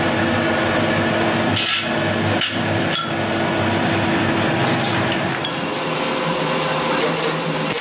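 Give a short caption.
Steel parts struck with a hammer in several quick runs of sharp blows, with single knocks between.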